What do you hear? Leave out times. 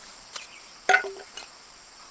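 Bricks being tapped down into a mortar bed.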